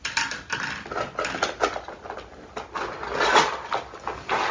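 Plastic toy cookware clattering on a toy kitchen stove: a run of small irregular knocks and taps as a toy pan and play food are handled.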